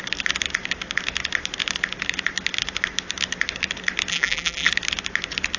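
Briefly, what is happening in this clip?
Mechanical keyboard being typed on: an Ajazz AC067 with an aluminium plate, lightly lubed SP-Star Sacramento switches and ABS Cherry-profile keycaps.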